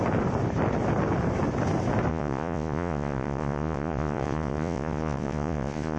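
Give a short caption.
Wind buffeting the microphone held out of a moving passenger train, over the steady running noise of the coaches on the rails.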